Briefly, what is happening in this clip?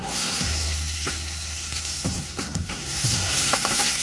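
Chopped onions sizzling in hot lard in a large stainless steel pot. The sizzle starts suddenly a moment in, as the onions hit the fat, and is steady and loud, with the spoon knocking and scraping against the pot as they are stirred.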